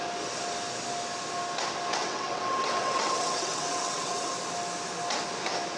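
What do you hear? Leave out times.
N700-series shinkansen cars rolling slowly over a level crossing.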